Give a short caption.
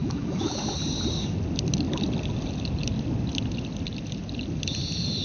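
Underwater ambience.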